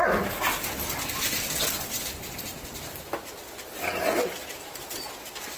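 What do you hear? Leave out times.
A dog barking.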